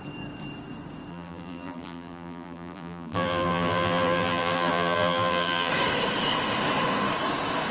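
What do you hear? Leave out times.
Rail traffic running.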